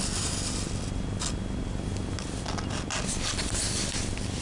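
Fabric ribbon being pulled through holes in a paper book page with a large needle. A faint rustle of ribbon against paper at first, then several short scratchy strokes.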